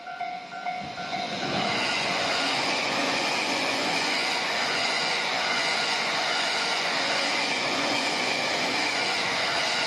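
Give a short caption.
Tokaido Line electric commuter train passing on nearby tracks.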